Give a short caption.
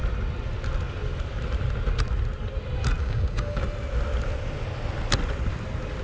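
Street traffic heard from a moving bicycle: a steady low rumble, with a few short sharp clicks.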